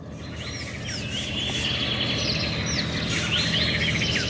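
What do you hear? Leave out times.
Small birds chirping over a steady low hum.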